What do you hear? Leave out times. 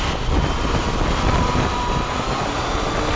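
Strong wind rush on the microphone of a camera mounted on a moving sport motorcycle. Under the wind, the bike's inline-four engine note rises and falls as it speeds up and slows.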